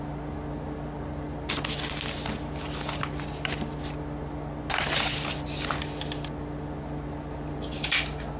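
Papers and plastic DVD and game cases rustling and shuffling as a hand rummages through a pile on a desk, in two spells, then one sharper, louder rustle near the end, over a steady low hum.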